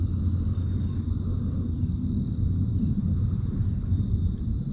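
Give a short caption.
A steady insect chorus of crickets, a continuous high trill that holds unbroken, over a low steady rumble.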